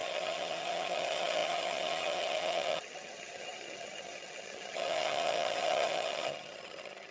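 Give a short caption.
Mini lathe running with a steady machine whine while a parting blade cuts off a thin steel ring.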